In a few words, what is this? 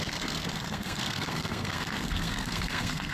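plastic packet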